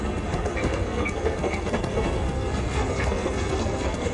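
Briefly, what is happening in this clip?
Passenger train running on the rails, heard from inside the carriage: a steady low rumble with a few faint, scattered clicks of the wheels.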